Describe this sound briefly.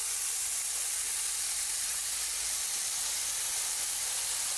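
Charles Rossignol clockwork tinplate 0 gauge train running on metal track: a steady whirring hiss from the spring motor and the wheels.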